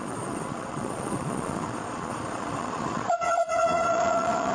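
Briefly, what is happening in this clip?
Electric passenger train approaching through a station, its running noise slowly growing louder.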